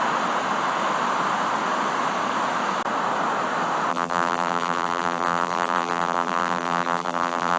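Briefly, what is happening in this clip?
Continuous rushing noise of breaking surf, steady and even, with no single wave standing out.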